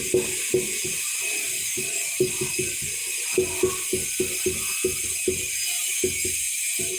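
Marker pen writing on a whiteboard: a fast, uneven run of short taps and scratchy strokes as letters are drawn.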